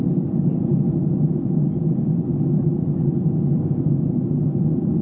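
Airliner cabin noise: the steady low drone of jet engines and airflow, heard from a window seat at cruising altitude.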